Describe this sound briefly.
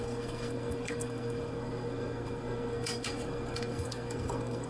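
A metal spoon stirring water in a stockpot, the water swishing softly, with a few light clinks of the spoon against the pot.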